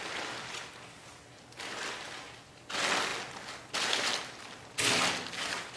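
Plastic sheeting crinkling and rustling underfoot as a performer steps across it, in surges about once a second.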